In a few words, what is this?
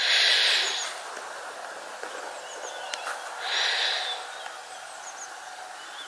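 sniffing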